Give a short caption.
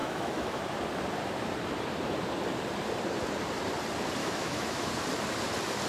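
Fast river running high with runoff, rushing steadily over rocks.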